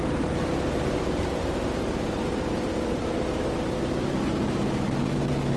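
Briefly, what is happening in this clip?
Steady drone of the jump plane's piston engine, heard from inside the cabin, mixed with a heavy rush of wind through the open door.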